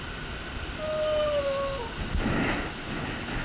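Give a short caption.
Steady hiss of a hand-held bath sprayer running as a small dog is rinsed in a grooming tub.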